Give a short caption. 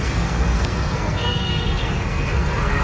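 Steady low road rumble inside a moving car's cabin.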